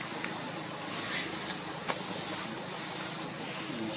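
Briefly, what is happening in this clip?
Steady, high-pitched drone of insects, unbroken throughout, with a few faint clicks.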